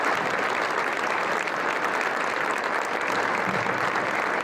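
An audience applauding steadily, dense hand-clapping after a speech ends.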